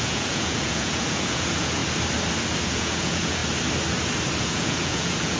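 Steady, even hiss of an electric standing fan running, with no knocks or tool sounds.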